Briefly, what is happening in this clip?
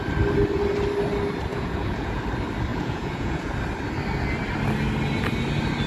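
Container freight train hauled by an electric locomotive approaching and rolling past on the rails.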